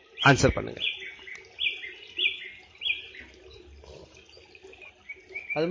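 A small bird chirping in the background: four short, high, slightly falling calls in quick succession, then a few fainter calls near the end.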